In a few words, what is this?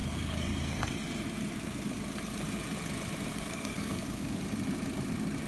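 car engine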